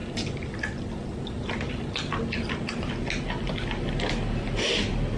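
Small scattered clicks of cooked snail shells knocking against each other and the glass dish as the snails are picked out with a pin and eaten, with soft chewing. One louder, short breathy noise about four and a half seconds in.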